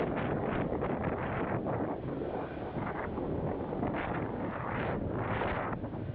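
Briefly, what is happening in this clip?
A motorbike riding through city traffic, heard from the rider's camera: a steady low engine drone mixed with road and traffic noise.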